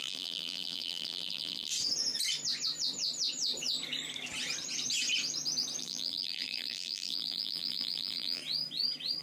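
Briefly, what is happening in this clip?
Budgerigars chattering: runs of fast, rapidly repeated chirps mixed with sharper single calls, dropping away briefly a couple of times.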